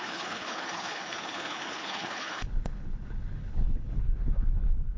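A steady, even hiss for about three seconds, then a sudden change to a louder, uneven low rumble of a car driving, heard from inside the car.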